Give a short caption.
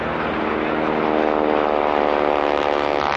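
Single-engine propeller warbird making a low pass.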